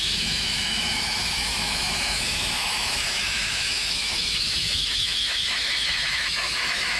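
Steam cleaner wand jetting steam inside a car cabin: a loud, steady hiss.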